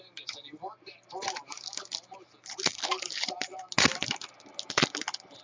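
Trading cards being handled and flipped through by hand, a run of crisp snaps and rustles, loudest about two and a half, three and a half and four and a half seconds in.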